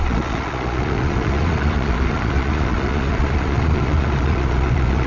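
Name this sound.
truck engine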